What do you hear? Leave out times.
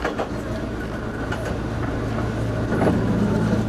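Diesel railcar running along the track, heard from the driver's cab: a steady engine drone with irregular clicks of the wheels over rail joints.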